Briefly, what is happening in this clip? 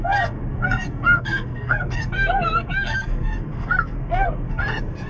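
A flock of snow geese calling overhead, a steady stream of high, overlapping honks.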